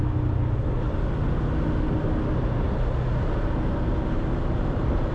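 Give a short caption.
Motorcycle riding along at speed: steady wind rush on the microphone over road noise, with the engine's faint hum underneath.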